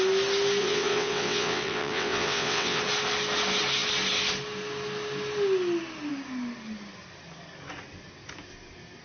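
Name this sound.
hand dryer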